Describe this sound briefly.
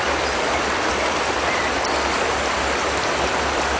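Waterfall cascading, a steady unbroken rush of water with a low rumble underneath.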